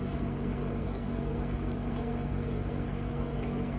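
Steady low electrical hum of background room noise, with one faint short tick about two seconds in.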